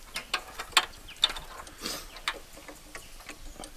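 Plastic automotive wiring connectors and a headlight globe being handled and plugged in by hand: a string of irregular light clicks and small rattles, with a brief rustle near the middle.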